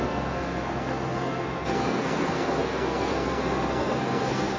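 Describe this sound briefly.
Loud, steady roar of sea surf breaking over rocks.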